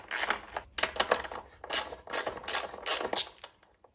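Socket ratchet clicking in quick runs, about three a second, as it undoes 10 mm nuts on a lawnmower engine's recoil starter cover. The clicking stops about three and a half seconds in.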